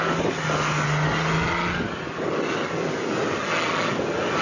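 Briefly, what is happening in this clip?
Off-road 4x4's engine running hard at high revs.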